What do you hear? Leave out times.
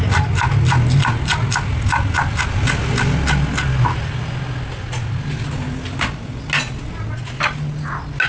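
Kitchen knife chopping and mincing garlic on a plastic cutting board.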